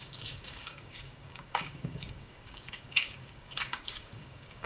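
Homemade glue slime being kneaded and squeezed in the hands, giving a few faint, scattered sticky squelches and small clicks.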